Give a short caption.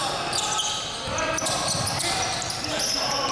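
Basketball bouncing on a hardwood gym floor amid players' shouted voices, echoing in a large sports hall.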